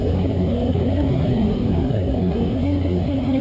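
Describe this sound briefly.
Small piston helicopter's engine and rotor drone heard from inside the cabin, loud and steady.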